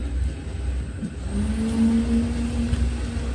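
A motor running: a steady low rumble, joined about one and a half seconds in by a humming tone that glides up briefly and then holds steady.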